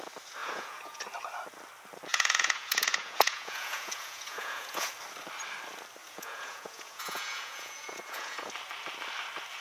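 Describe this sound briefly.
Dry grass and bamboo brush rustling and crackling as an airsoft player moves through it, mixed with scattered crackles of airsoft gunfire and voices.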